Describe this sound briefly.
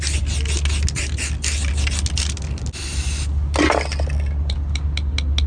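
Aerosol spray paint cans hissing in many short bursts, with scraping and several sharp knocks and clinks from the painting work.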